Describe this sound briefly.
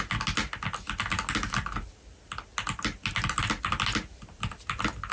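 Typing on a modded FL-Esports MK870 mechanical keyboard fitted with Aquaking V3 switches and Keysterine keycaps: quick, continuous keystroke clicks, with a few brief pauses.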